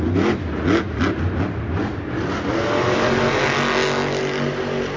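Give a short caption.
Grave Digger monster truck's supercharged methanol big-block engine revving up and dropping back again and again as the truck is thrown around.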